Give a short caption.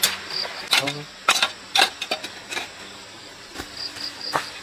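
Irregular sharp knocks and taps.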